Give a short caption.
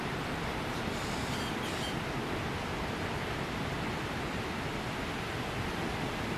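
Steady rushing roar of ocean surf breaking along the beach, even and unbroken throughout.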